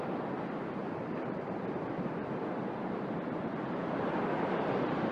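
Steady wash of sea surf breaking on a sandy beach, mixed with wind noise on the microphone, swelling a little about four and a half seconds in.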